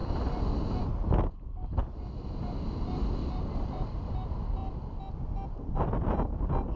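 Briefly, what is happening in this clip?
Airflow buffeting the microphone of a pilot-mounted camera during a paraglider flight: a loud, steady rush with several brief stronger gusts.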